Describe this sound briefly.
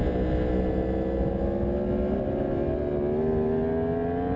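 Aprilia Tuono motorcycle engine ridden hard.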